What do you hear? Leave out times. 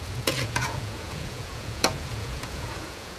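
A metal spatula stirring and turning whole sweet potatoes in a steel wok: scraping, with about four sharp clinks of metal against the pan. The potatoes are being turned to check whether they are cooked.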